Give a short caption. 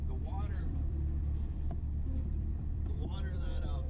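Tractor engine running steadily under load, heard from inside the cab as a loud, unbroken low drone.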